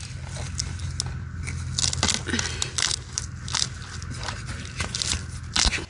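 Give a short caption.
Machete blade chopping and scraping in dry, clumpy soil around a cassava root, with crunching and tearing of soil and roots. A handful of sharp knocks.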